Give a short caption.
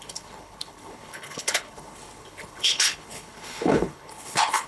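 Aerosol can of whipped cream sprayed in three hissing bursts, one for each bowl.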